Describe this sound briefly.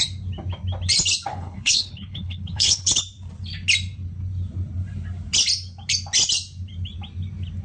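Caged lovebirds giving sharp, shrill chirps, about a dozen scattered through.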